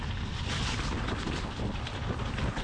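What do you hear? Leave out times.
Mountain bike rolling fast down a rough dirt and gravel trail: continuous tyre noise and wind rumble on the camera microphone, with frequent short knocks.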